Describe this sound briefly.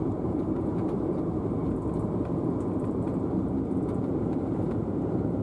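Alco WDM-3D diesel locomotive's 16-cylinder Alco 251 engine running steadily under way, heard inside the cab as a loud, even rumble.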